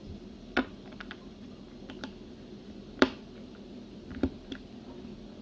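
A scattering of short, sharp clicks and taps as a wooden fingerboard and its small truck parts and screws are handled and pressed against a tabletop while the trucks are fitted. The loudest clicks come about half a second in and just after two and a half seconds in.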